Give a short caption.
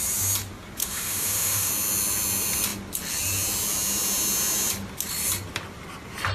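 Small can-type brushed DC motors with toy wheels whirring in several short runs, switched on and off by a radio-controlled 12 V relay board, with a sharp relay click at each start and stop.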